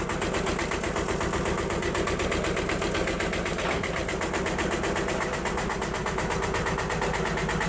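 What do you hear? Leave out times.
Vintage tractor engine running steadily with an even, regular firing beat.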